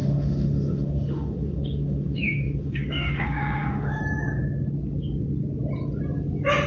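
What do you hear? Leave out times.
Outdoor ambience.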